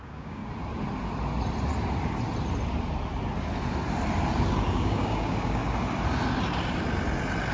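Road traffic: cars driving past on a village street, with a steady engine and tyre rumble that builds over the first second or so and then holds.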